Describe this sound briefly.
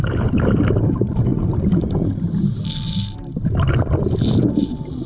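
Scuba diver's regulator breathing underwater.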